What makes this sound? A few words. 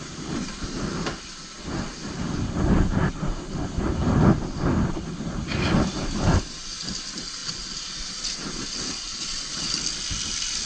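kitchen faucet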